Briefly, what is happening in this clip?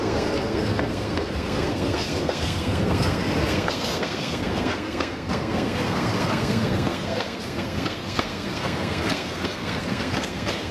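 Romanian 060-DA (LDE2100) diesel-electric freight locomotive sounding its horn in four blasts on one steady pitch.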